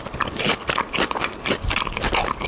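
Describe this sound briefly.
A person biting into and chewing crispy deep-fried pork coated in frying-mix batter.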